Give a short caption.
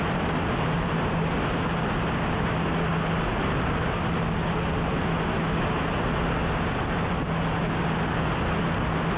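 Single-engine propeller airplane in cruise flight: a steady engine and propeller drone with an even hum, mixed with airflow rushing over the tail-mounted camera's microphone, unchanging throughout.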